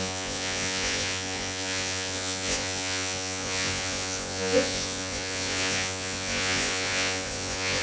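Eggs with sausage, peppers and tomato frying in a skillet: a steady sizzling hiss that swells and eases, with one brief voice-like sound about five seconds in.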